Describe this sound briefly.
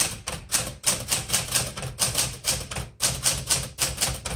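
Smith Corona Classic 12 manual portable typewriter being typed on: runs of quick, sharp keystroke clacks broken by short pauses.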